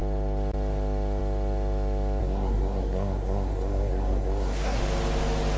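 Steady electrical mains hum with a ladder of overtones, the noise of the recording or transfer chain rather than any programme sound. A faint click comes just under a second in, and about three-quarters of the way through a broad hiss rises under the hum.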